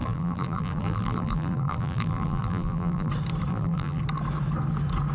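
Mountain bike rolling fast along a dirt singletrack: a steady hum of tyres on hardpack with wind on the microphone, and frequent small clicks and rattles of the bike over bumps.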